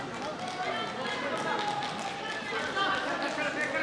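Voices calling and shouting across a wrestling arena, several overlapping and louder in the second half, with a few short knocks of wrestlers' feet on the mat.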